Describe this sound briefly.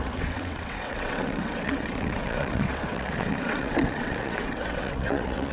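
2020 Trek Procaliber 9.6 mountain bike riding over a dirt woodland trail: steady rumble of knobby tyres rolling on packed earth and the bike rattling, with sharp knocks from bumps.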